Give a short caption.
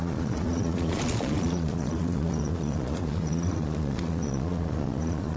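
Crickets chirping.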